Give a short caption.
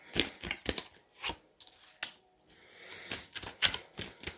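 Tarot cards being handled and dealt onto a cloth-covered table. There is a quick, irregular run of crisp card snaps and taps.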